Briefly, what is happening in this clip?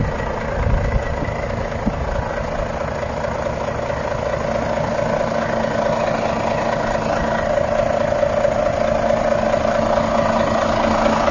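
Volvo FH 460 truck's 13-litre straight-six diesel idling steadily, growing louder through the first two thirds.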